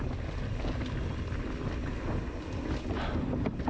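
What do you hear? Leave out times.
Wind buffeting the microphone of a mountain bike's camera at speed, mixed with tyres rolling over loose dirt and the bike rattling on a downhill trail.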